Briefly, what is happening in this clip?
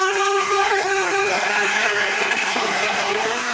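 Race car engines at full throttle on a hillclimb course. A hatchback rally car's engine rises and falls in pitch through repeated gear changes.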